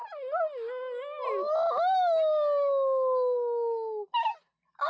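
Dog howling: wavering howls, then one long howl that falls slowly in pitch and breaks off about four seconds in, followed by a short call and another howl starting near the end.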